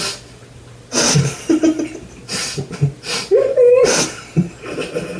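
People with their mouths full of water breathing hard through their noses while stifling laughter: several sharp nasal snorts, and a short muffled hum just before the last snort.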